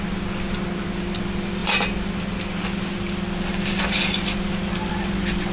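Eating by hand from a steel bowl of watered rice (pakhala): small mouth clicks and smacks, a sharp click about one and a half seconds in, and a brief wet rustle of fingers in the bowl a little after halfway, over a steady low hum.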